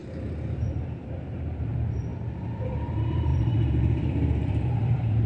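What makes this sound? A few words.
rumble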